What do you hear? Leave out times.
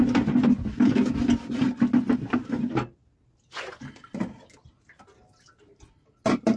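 Water poured in a thin stream from a metal kettle over hands and into a metal tray, in two long pours.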